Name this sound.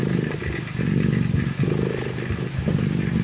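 cat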